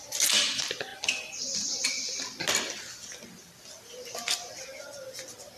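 Paper rustling and crinkling as a folded sheet of paper is handled and creased by hand, with three sharp clicks or taps, the loudest about half a second in.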